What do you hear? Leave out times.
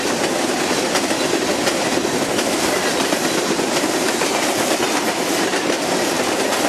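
Empty coal hopper cars of a freight train passing close by at about 48 mph: a steady rumble and rattle of wheels and car bodies, with a run of clicks over the rail joints.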